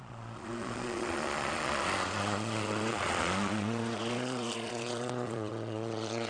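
A rally car's engine held at high revs as the car slides on the ice. Its pitch dips and climbs again as the throttle is worked, and it is loudest as the car passes close about halfway through.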